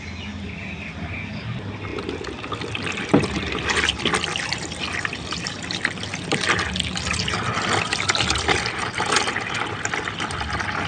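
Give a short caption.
Hands rinsing a fresh fish in a plastic basin of water: soft, irregular splashing and dripping.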